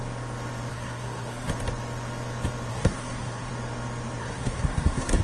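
Computer keyboard and mouse clicking, a few single clicks, then a quick run of clicks near the end, over a steady low hum.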